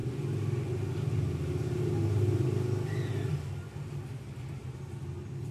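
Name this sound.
vehicle engine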